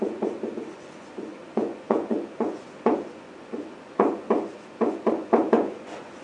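Marker pen writing on a whiteboard: a run of short, irregular scratching strokes, a few a second.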